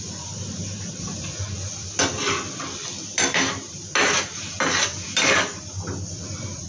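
A long metal spoon stirring thick chickpea curry in a frying pan, about half a dozen short scraping strokes, some in quick pairs, starting about one and a half seconds in.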